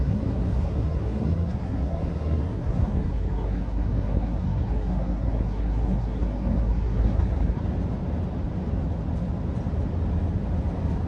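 Steady drone of a lorry's diesel engine with road and tyre noise, heard from inside the cab while cruising. The engine hum is low and steady throughout.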